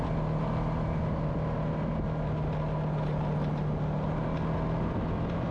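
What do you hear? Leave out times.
Honda FourTrax Foreman ATV's single-cylinder four-stroke engine running steadily while under way on a dirt trail, its pitch rising and falling gently with the throttle.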